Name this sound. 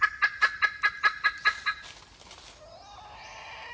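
junglefowl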